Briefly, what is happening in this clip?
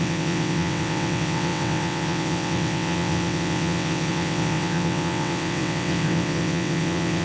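Tormach 440 CNC mill running steadily, a steady low hum with a higher tone over a hiss, as a chamfer tool traces the edges of the lettering in a brass blank.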